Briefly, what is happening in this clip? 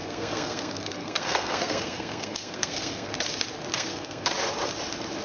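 Coal forge fire burning with a steady rush and scattered crackles and pops, with tongs clinking and shifting in the coals now and then.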